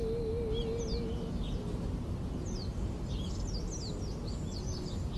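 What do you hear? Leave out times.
A soprano's last held sung note.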